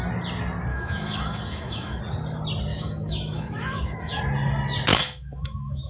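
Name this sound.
gunshot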